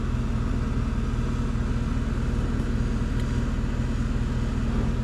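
A steady low hum and rumble with no distinct events.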